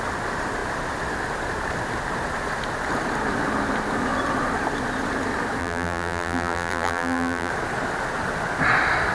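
Steady rushing of a small river running over a rocky riffle, with a short splash of water about eight and a half seconds in as a trout is drawn into the landing net.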